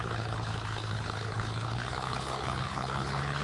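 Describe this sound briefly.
Diesel tractor engine working hard to haul a loaded trolley.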